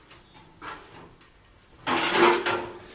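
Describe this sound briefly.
Hammer and chisel knocking out brick and mortar to cut pockets for crack-stitching bars in a brick wall: irregular sharp knocks.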